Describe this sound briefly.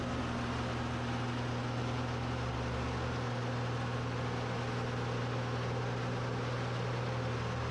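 Construction machinery's engine running steadily under load.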